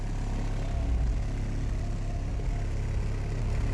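A wall of four 15-inch SP Audio subwoofers in a car playing deep bass at high volume: a steady low booming rumble with a pulsing beat.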